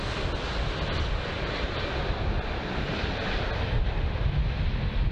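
Airbus A400M turboprop transport flying low overhead: an even rushing engine noise over a heavy low rumble of wind on the microphone. The highs fall away about four seconds in.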